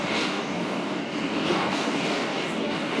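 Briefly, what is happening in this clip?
Ride noise inside an R160 subway car in motion: a steady rumble of steel wheels on the track.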